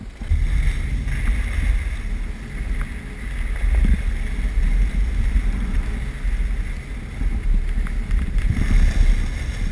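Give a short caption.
Wind buffeting the microphone of a camera carried by a skier moving downhill, with the hiss of skis sliding and scraping over packed snow. The noise swells and eases unevenly as speed and turns change.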